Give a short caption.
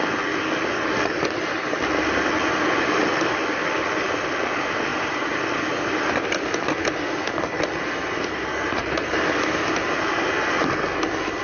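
Robot vacuum cleaner running: a steady whir of its suction motor and spinning brushes, with occasional light clicks and knocks.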